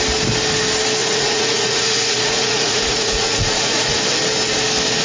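Stainless-steel wet/dry shop vacuum running steadily: a rush of air with a steady hum, and two soft low thumps.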